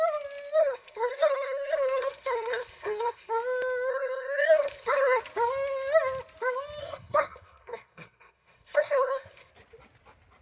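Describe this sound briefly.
German Shepherd whining and howling in long, wavering, high-pitched stretches, like a grumbling complaint.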